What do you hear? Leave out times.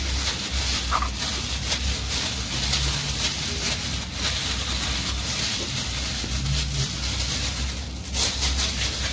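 A plastic bag worn as a glove rustling and squishing as it rubs seasoning and oil into a raw whole chicken in a stainless steel bowl, over a steady low hum.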